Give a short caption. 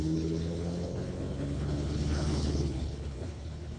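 Motorcycles riding one after another through a tight bend, engines revving with pitch repeatedly rising and falling as the riders ease off and accelerate.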